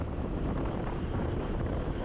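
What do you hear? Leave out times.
Heavy wind buffeting on the microphone over the running engine of a moving road vehicle.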